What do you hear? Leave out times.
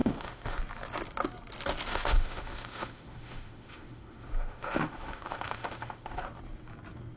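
A 2015 Topps High Tek football hobby box being opened and its foil-wrapped card pack handled and torn open: irregular rustling, scraping and crinkling of cardboard and foil.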